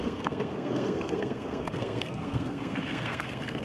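Electric unicycle riding over a dirt forest trail: steady wind rush on the microphone and tyre noise, with scattered small clicks from grit and stones under the tyre.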